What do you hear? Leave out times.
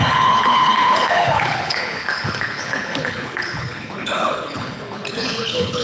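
Indoor basketball game: a basketball bouncing and being dribbled on the court in runs of short knocks, over shouting and chatter from spectators and players echoing in the gym.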